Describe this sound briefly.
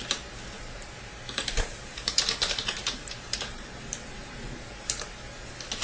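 Typing on a computer keyboard: irregular clusters of keystroke clicks with short pauses, a few keys struck harder. A steady low hum runs underneath.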